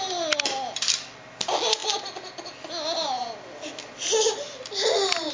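Baby laughing in a string of short, high-pitched laughs, with a few light clicks from a plastic toy being shaken.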